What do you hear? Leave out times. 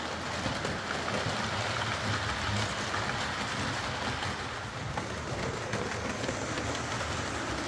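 OO gauge model train running along the layout track: the tender-drive Hornby Class A4 locomotive and its coaches make a steady running noise, with light clicks as the wheels cross rail joints. The locomotive is back in running order after its repair.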